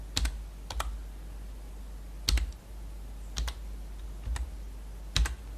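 Computer keyboard keys pressed one at a time to type a short code: about six separate keystrokes, irregularly spaced, over a steady low hum.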